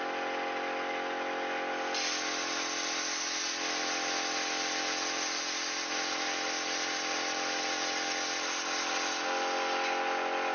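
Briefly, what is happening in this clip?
Air plasma cutter cutting letters out of sheet metal: a loud steady hiss from the torch.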